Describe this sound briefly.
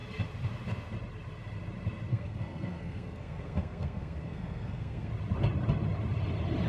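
JR Shikoku 1000 series diesel railcar arriving: its engine and wheels on the rails grow steadily louder as it approaches and runs in alongside the platform, with a steady low engine hum underneath.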